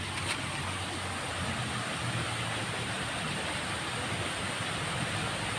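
Steady rushing of flowing water in a small ditch, with a single sharp click about half a second in.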